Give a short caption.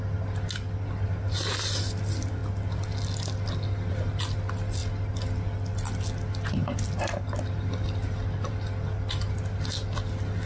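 Close-miked chewing and biting of chicken wontons and instant noodles: irregular wet mouth clicks and crunches.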